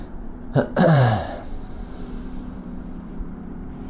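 A man's brief non-speech vocal noise, such as a throat clear: a sharp click about a second in, then a short voiced sound that falls in pitch, over a steady low hum.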